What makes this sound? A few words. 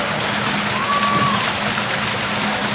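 running water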